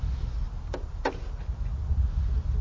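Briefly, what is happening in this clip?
Knife cutting asparagus spears on a wooden cutting board.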